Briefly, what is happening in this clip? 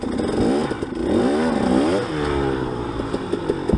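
Dirt bike engine running at low speed through a rocky creek bed, with several short bursts of throttle where the engine pitch rises and falls.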